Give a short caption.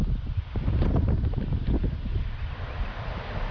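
Road and traffic noise heard from a moving car, with wind buffeting the microphone.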